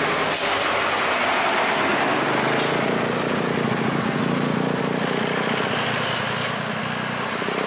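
Loaded cargo truck's diesel engine running as it drives close past, with tyre and road noise, loudest in the first half and then fading. From about seven and a half seconds in, another engine rises in pitch as a vehicle accelerates.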